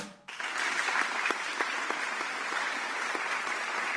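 A small audience clapping steadily, starting about half a second in.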